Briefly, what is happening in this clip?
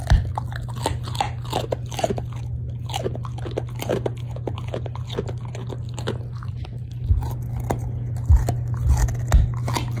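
Shiba Inu dog biting and chewing a raw carrot: repeated sharp, irregular crunches as it bites pieces off and chews them. A steady low hum runs underneath.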